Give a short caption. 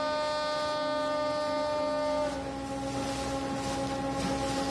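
Ships' horns and steam whistles blowing a salute.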